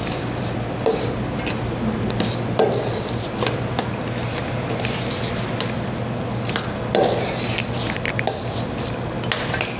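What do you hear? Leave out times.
Flour and water being mixed into dough in a stainless steel bowl: irregular sharp clinks and scrapes against the bowl's metal, about a dozen scattered through, over a steady low hum.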